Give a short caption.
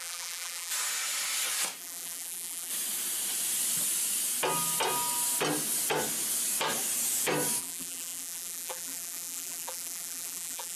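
Handheld plasma cutter hissing steadily as it cuts through a steel winch mount bracket coated in Raptor bedliner.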